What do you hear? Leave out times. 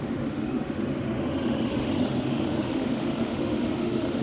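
Steady, even rushing noise with no distinct events, heaviest in its low-middle range.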